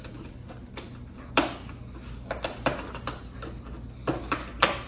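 Scissors snipping the clear plastic strings that hold toy robots in their packaging: a series of sharp, irregular snips and clicks, several in quick succession.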